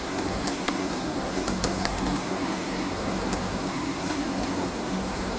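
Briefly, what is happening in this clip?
Typing on a computer keyboard: scattered, faint key clicks over a steady low hum.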